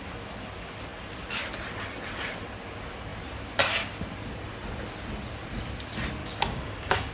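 Wire whisk working soaked bread through a wet custard mixture in a plastic bowl: faint wet squishing, with a sharp click of the whisk against the bowl about halfway through and two more near the end.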